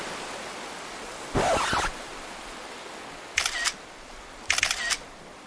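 Steady rush of surf on a beach, slowly fading, broken by three short sharp sounds about one, three and four seconds in, the last two alike.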